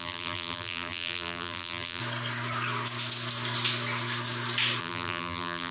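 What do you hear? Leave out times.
Water spraying from a showerhead: a steady hiss of falling water with uneven splashes.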